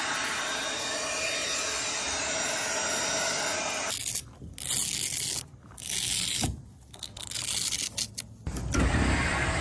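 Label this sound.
leaf blower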